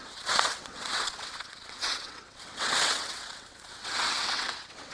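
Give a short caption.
Footsteps crunching and brush rustling as a hiker pushes downhill through dense undergrowth, in an uneven run of crackling steps.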